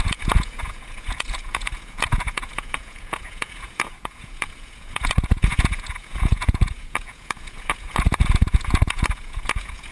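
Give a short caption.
Mountain bike clattering down a rough dirt and rock trail: a dense, irregular run of clicks, rattles and knocks from the bike with low thuds over bumps, coming in uneven bursts with a few quieter stretches.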